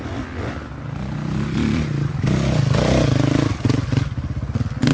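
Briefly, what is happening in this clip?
Several enduro dirt bikes passing one after another on a tight trail. Their engines rev up and drop back repeatedly in pitch as the throttle is worked, louder each time a bike goes by, with occasional clacks.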